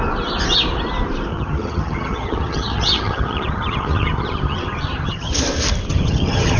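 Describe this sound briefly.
Birds calling in short chirps at dawn, over a steady low rumble of wind on the microphone.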